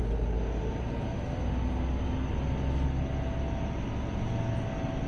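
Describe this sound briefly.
LiAZ city bus engine running, a steady low rumble heard from inside the bus, with a faint whine that shifts in pitch now and then.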